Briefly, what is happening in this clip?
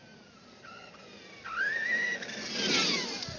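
Redcat Kaiju brushless electric RC monster truck driving.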